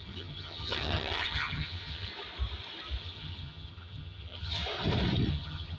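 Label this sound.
waves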